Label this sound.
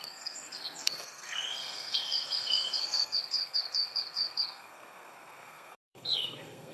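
songbird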